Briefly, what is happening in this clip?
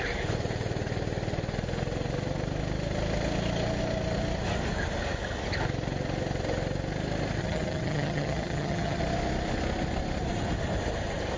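Go-kart engine heard onboard while racing, its pitch climbing in long sweeps on acceleration and dropping sharply each time the throttle is lifted for a corner, several times over.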